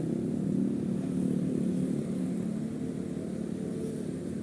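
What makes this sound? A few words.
motorcycle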